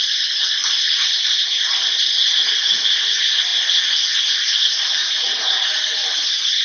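Steady, high-pitched insect chorus humming without a break.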